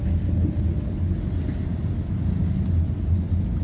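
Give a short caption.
Car driving on a rain-soaked road, heard from inside the cabin: a steady low rumble of engine and tyres, with a few brief hissing swells as other vehicles pass on the wet road.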